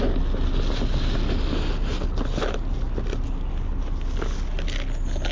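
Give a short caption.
Irregular clicks, scrapes and crinkling of close handling noise, over a steady low rumble.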